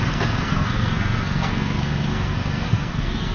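A motorcycle passing close by on the street over a steady low rumble of road traffic.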